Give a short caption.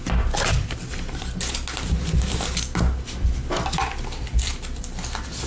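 Trading cards being handled and slid into plastic sleeves: faint plastic rustling with scattered light clicks and taps as cards are set on the stack.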